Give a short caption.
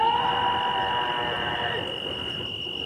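Night insects, cricket-like, trilling steadily on one high note.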